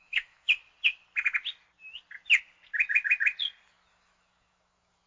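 A bird chirping: a rapid series of short, sharp chirps over about three and a half seconds, dying away about three and a half seconds in.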